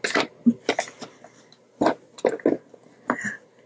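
A small cardboard box of trivia cards being handled, squared up and closed, with a few scattered light taps and clicks.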